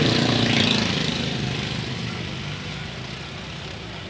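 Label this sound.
race car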